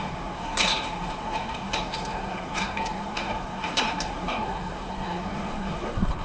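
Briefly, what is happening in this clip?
Metal hanging chain and hook of a fluorescent shop-light fixture clinking and rattling in irregular clicks as the light is lowered toward the seedlings, over a steady hum.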